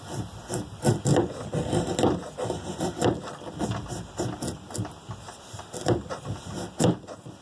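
Knife blade shaving curls off a stick of fatwood (resin-rich pine) to make tinder. It is a series of short, uneven scraping strokes, several of them sharp and loud.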